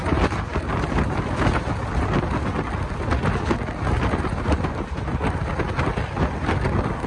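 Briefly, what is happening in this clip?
Wind buffeting the microphone held out of a moving passenger coach's window, over the steady rumble of the Indian Railways train running along the track.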